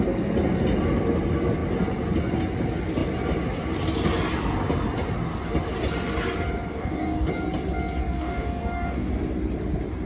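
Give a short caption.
Hankyu 6000-series commuter train running through a level crossing, its wheels clacking and rumbling on the rails.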